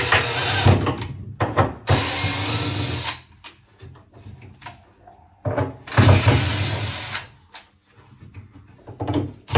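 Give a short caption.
Cordless drill-driver running in four short bursts, driving screws into a cabinet door's hinges; the last burst is the loudest.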